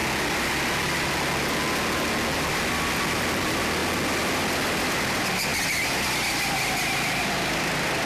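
Go-kart engine heard loud and close from a camera mounted on the kart, revving up as the kart accelerates. The pitch drops around the middle as the kart slows for a corner, then climbs again near the end.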